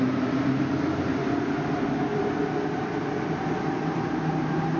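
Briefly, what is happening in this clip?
Alstom NS-16 rubber-tyred metro train pulling out of the station and accelerating, its traction motors whining in several tones that rise slowly in pitch over a steady running rumble.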